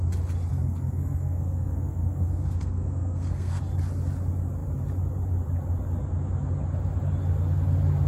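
Steady low engine drone, growing louder near the end.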